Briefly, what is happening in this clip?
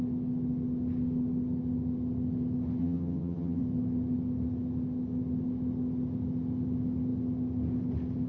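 City bus driving along, heard from inside the cabin.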